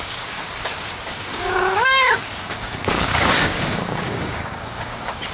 Soundscapes > Other
A Cat moans one time and then purr in the Microphone. Recorded Outdoor in the rain. Mono Omni Mic - Sennheiser MD21 Zoom F3
purr, Animal, mono, Rain, Cat, omni, zoomf3